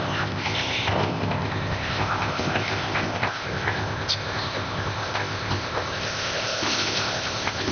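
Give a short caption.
Komatsu bulldozer's diesel engine running at a steady, even speed, with a few faint clicks over it.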